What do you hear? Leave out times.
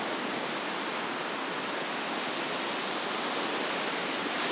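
Ocean surf on a beach: a steady rushing wash.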